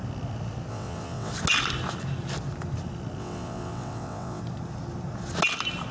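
Metal baseball bat striking a ball twice, about four seconds apart: each hit is a sharp ping with a short ring.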